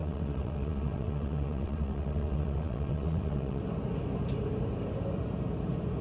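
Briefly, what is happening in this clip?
Nabi 40LFW hybrid transit bus with a Cummins ISL diesel and Allison EP40 hybrid drive, running with a steady low drone.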